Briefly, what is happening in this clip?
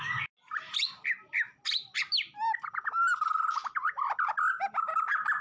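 White-rumped shamas (murai batu) singing: loud, varied whistled phrases with fast chattering trills. The sound cuts abruptly between separate recordings several times.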